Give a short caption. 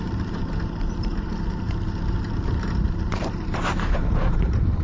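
Boat's outboard motor running steadily.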